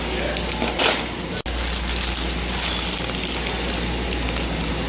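Wire shopping cart rolling over a concrete store floor: a steady low rumble with light rattling clicks. There is a short loud rustle about a second in, and plastic snack packaging is handled and crinkles.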